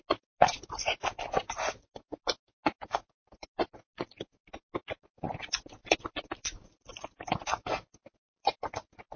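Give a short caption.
Close-miked eating: wet mouth smacks, chewing and sticky tearing as a sauce-covered piece of braised pork is bitten and chewed. Irregular clicks and smacks.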